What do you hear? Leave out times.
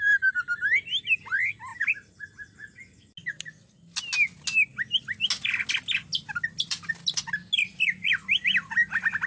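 Female white-rumped shama calling in bouts of rapid, chattering notes.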